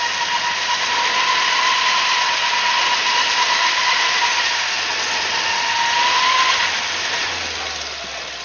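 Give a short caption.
Pinzgauer all-terrain truck's engine working as the truck climbs through deep snow, getting louder as it draws near, with a steady high whine.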